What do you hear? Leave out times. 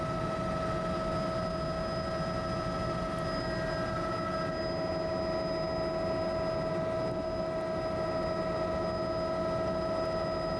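Bell 206B-3 JetRanger III helicopter in cruising flight, heard from inside the cabin: a steady turbine whine over constant rotor and airflow noise, loud and unchanging.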